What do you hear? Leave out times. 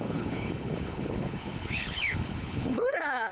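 Surf washing onto the shore under steady wind buffeting the microphone.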